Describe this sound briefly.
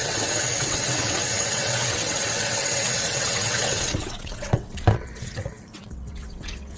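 A kitchen tap running into a glass bowl of shrimp in a stainless-steel sink while hands swish them.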